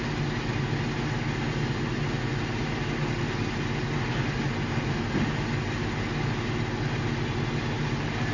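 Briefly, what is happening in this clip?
Steady, low machine hum running evenly throughout, with no breaks or sudden sounds.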